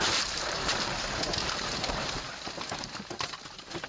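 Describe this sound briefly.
Car crash heard from inside the car.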